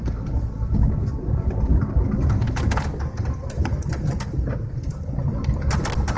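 Vehicle driving slowly on a snow- and ice-covered road, heard from inside the cabin: a steady low rumble. From about two seconds in come frequent sharp clicks and crackles as the tyres run over broken ice and fallen twigs.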